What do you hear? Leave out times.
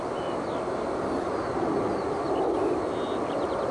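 Distant jet engines of a Boeing 737-800 at low taxi power, a steady hum as the airliner taxis and turns onto the runway, with small birds chirping faintly above it.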